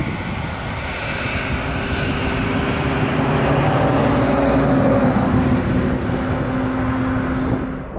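Boeing 747-400 four-engine jetliner at takeoff thrust as it rotates and climbs out. It makes a steady, loud jet rush with a few low engine tones under it, growing loudest about three and a half to five and a half seconds in. Shortly before the end the sound cuts abruptly to the quieter noise of another jet on its takeoff roll.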